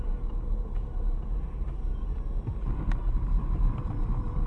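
Steady low rumble of a car's engine and tyres heard from a dashcam inside the cabin, with a couple of loud sharp knocks near the end.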